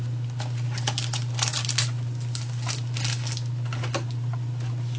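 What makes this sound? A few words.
plastic packaging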